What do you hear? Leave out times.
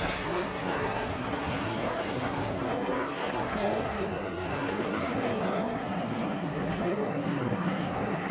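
Jet airliner engines heard as a loud, steady rushing noise.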